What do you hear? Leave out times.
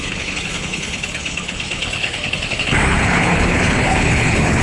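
Street noise with vehicles running.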